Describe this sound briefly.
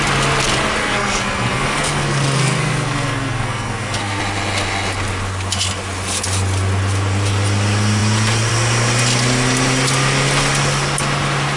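Turbocharged Nissan Micra's engine heard from inside the cabin while lapping a circuit. The engine note climbs slowly under acceleration and drops several times as the driver lifts and changes gear, over steady road and wind noise.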